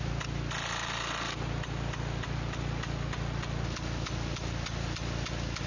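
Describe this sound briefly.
SIME Ambo 1.5-inch part-circle impact rain gun running.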